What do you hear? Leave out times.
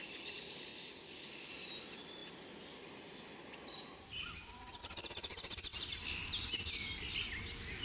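Chipping sparrow singing: a few sharp high chips spaced further and further apart.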